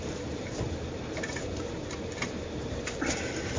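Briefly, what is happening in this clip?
Cutting pliers squeezing on a garburator's copper power cable, with a few sharp metallic clicks and creaks.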